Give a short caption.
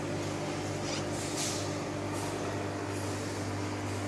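Large aquarium's pumps and air bubblers running: a steady low electrical hum under a hiss of rising bubbles that swells briefly now and then.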